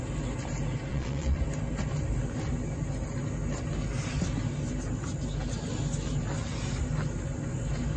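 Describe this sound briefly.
A steady low rumble with no clear pitch, of the kind an idling vehicle engine or wind makes, with a few faint brief sounds over it.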